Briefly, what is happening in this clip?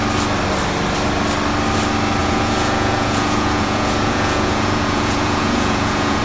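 A hairbrush drawn through a curly wig's hair in repeated strokes, each a faint, short, high swish, over a steady low hum.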